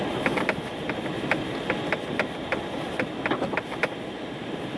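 A car driving on a snow-packed road, heard from inside the cabin: a steady low rumble of tyres and engine. Through the middle of it comes a run of sharp, irregular clicks.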